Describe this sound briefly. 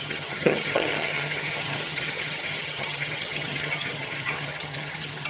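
Water running from a kitchen tap into a sink as dishes are rinsed.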